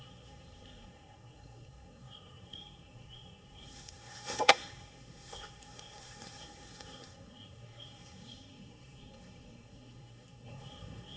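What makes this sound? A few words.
insects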